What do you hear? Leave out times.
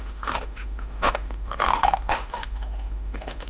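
Hard ice cubes being bitten and chewed: sharp, crisp crunches and cracks that come in clusters as each piece is broken up in the mouth.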